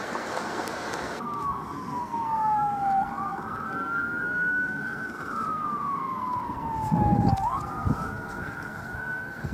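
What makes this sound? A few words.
siren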